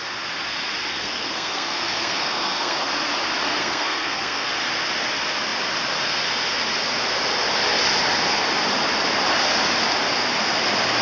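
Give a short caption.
Steady hiss of rain falling over wet ground.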